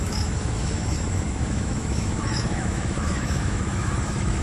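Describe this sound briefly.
Outdoor garden ambience: birds calling in the background over a steady high insect drone.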